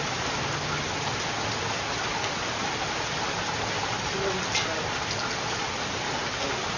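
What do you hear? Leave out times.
Steady rain falling in a thunderstorm, an even hiss with scattered drops ticking on nearby surfaces.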